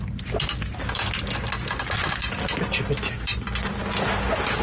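A run of irregular sharp clicks and knocks as a freshly caught fish and the fishing gear are handled on the boat.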